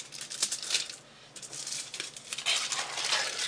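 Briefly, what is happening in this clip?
Aluminum foil being cut and handled: an irregular run of crackles and rustles.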